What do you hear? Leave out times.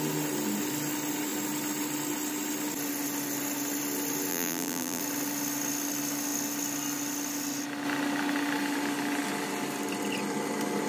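Metal lathe running, turning a piston blank, with a steady motor hum over machining noise. The hum jumps to a new pitch abruptly several times.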